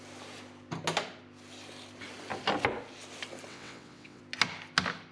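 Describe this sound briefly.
Hand tools and metal engine parts being handled around the timing belt and cam pulley.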